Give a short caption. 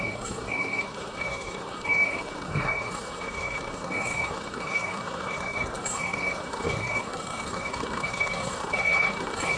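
A fire truck's reversing alarm sounding a steady series of high, evenly spaced beeps over the truck's engine running as it backs a boat trailer down a ramp into the water.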